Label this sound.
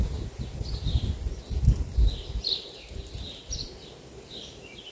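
bird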